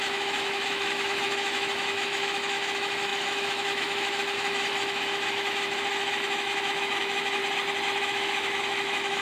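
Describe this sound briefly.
Zoomlion combine harvester running at a steady working speed while its unloading auger discharges threshed paddy: a loud, unchanging machine drone with a steady hum.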